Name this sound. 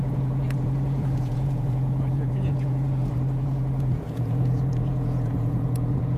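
boat engine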